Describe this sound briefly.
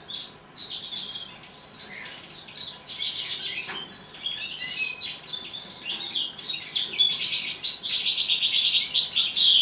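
Small songbirds chirping and twittering, with many short calls overlapping almost without a pause.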